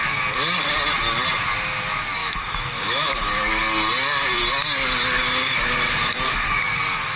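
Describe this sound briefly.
Motocross dirt bike engine being ridden hard, its pitch rising and falling as the rider works the throttle.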